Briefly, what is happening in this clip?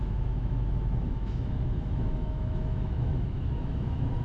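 Electric commuter train running on the SRT Red Line, heard from inside the passenger car: a steady rumble of wheels on track.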